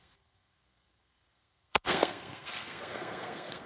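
A single hunting-rifle shot about halfway through, after near silence, followed by a long rolling echo that fades slowly.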